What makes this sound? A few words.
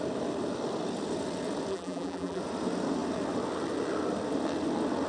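jet engine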